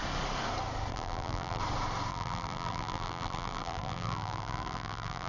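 Yamaha R15 V3's 155 cc single-cylinder four-stroke engine running steadily as the motorcycle rides at low speed.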